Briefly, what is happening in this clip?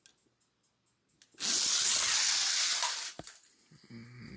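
Die-cast push-along toy trains rolling fast along plastic track.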